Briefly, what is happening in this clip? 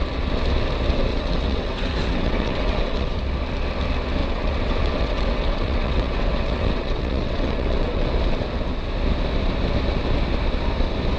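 Steady wind noise on the camera's microphone with the Triumph Tiger 1200's inline-triple engine and tyres running underneath at a steady cruise on a wet road.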